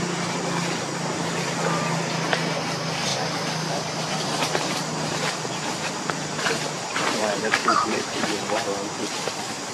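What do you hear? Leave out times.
A vehicle passing.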